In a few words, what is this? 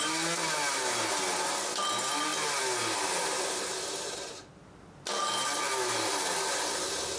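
engine starter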